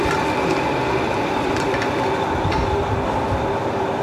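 Steady electric machine hum with a constant whine running through it, with a few light knocks from handling.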